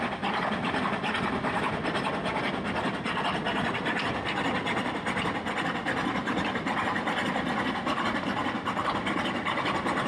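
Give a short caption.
D&RGW K-36 2-8-2 narrow-gauge steam locomotive working steadily under way with its train, its exhaust and running gear making a continuous, busy din.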